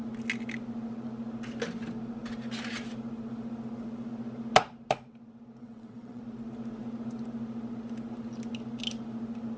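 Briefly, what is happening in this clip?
Eggshells knocked sharply against a hard edge to crack them.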